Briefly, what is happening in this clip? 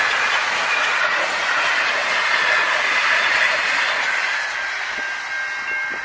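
Stainless-steel passenger carriages of The Overland rolling past on the rails, the train noise slowly fading as the last car clears the crossing.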